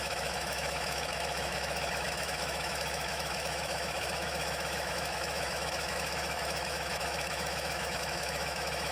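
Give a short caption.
PZL M-18 Dromader's ASz-62IR nine-cylinder radial engine running steadily at a constant speed on the ground.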